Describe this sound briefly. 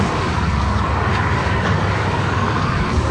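Steady low rumble of a motor vehicle running close by, with outdoor street noise.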